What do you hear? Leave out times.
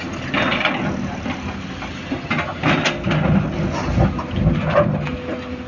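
Komatsu PC300 excavator's diesel engine running steadily under load while its steel bucket scrapes and digs through broken rock and gravel, with frequent cracks and clatter of stones.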